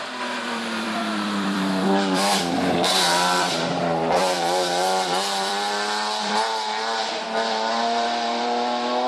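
Hillclimb race car's engine at full throttle as it passes close by. The note dips and wavers, with a few sharp cracks in the first half, then rises steadily as the car accelerates away up the road.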